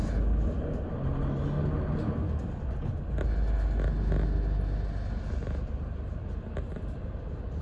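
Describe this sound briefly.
City bus heard from inside the cabin.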